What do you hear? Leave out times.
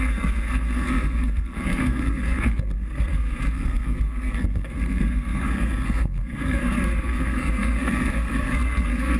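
Steady rush of wind and wet-road noise picked up by a bike-mounted GoPro in its waterproof case at racing speed, with a heavy low rumble.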